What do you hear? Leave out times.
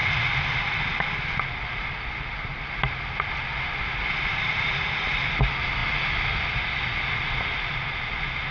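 Wind rushing over the camera microphone of a paraglider in flight, a steady rush with a dozen or so sharp clicks scattered through it.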